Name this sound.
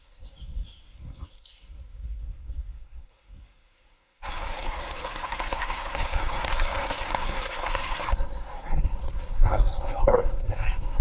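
dog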